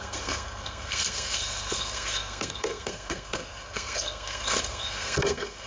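Wooden birdhouse knocked to shake the old nest out into a plastic rubbish bag. There are five quick sharp knocks, then one heavier thump about five seconds in, with some rustling of nest material and the plastic bag.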